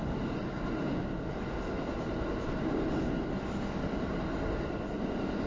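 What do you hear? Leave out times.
Aoimori Railway electric train running at speed, heard from inside its rear cab.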